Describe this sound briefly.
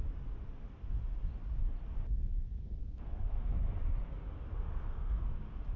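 Outdoor ambience from a live camera microphone.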